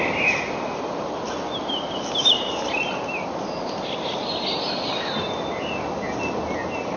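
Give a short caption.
Outdoor ambience: several birds chirping and singing over a steady background of distant noise.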